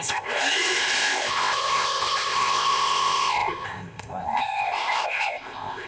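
Loud, high-pitched shouting of encouragement: one long drawn-out yell of about three seconds that overloads the recording, then a shorter shout near the end.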